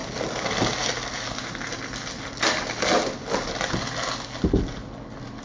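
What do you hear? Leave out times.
Trading-card pack wrappers crinkling and crackling as the packs are handled and opened, with sharp snaps among the crinkles.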